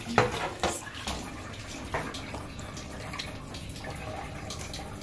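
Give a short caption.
Kitchen tap running in a steady stream into a stainless steel sink while dishes are rinsed under it, with water splashing and a few light knocks.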